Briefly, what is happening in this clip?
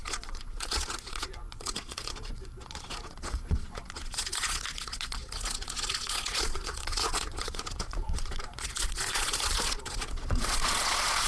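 Plastic trading-card pack wrappers crinkling and tearing as packs are opened and the cards shuffled by hand.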